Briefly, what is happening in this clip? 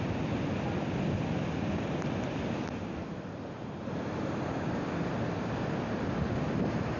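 Målselvfossen waterfall and its rapids: a large river's whitewater rushing steadily, a deep, continuous roar of falling and churning water.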